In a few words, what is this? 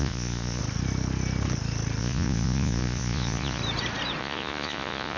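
hummingbird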